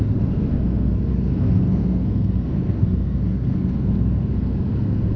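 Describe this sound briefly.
Steady drone of the Lisunov Li-2's two nine-cylinder, air-cooled ASh-62IR radial engines and propellers in flight, heard from inside the cabin.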